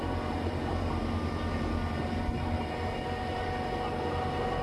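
Kubota BX23S compact tractor's diesel engine running steadily under load, driving its PTO-powered front snowblower, which throws snow out of the chute: a steady low hum with a constant mechanical whine.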